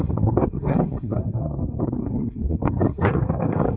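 Wind buffeting the microphone: an uneven, low rushing noise that swells and dips in gusts.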